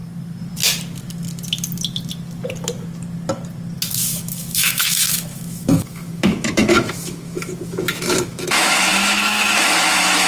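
Scattered light clicks and knocks as ingredients go into a plastic blender jar. About eight and a half seconds in, a small countertop blender starts and runs steadily, puréeing tofu and cashews into a thick cream.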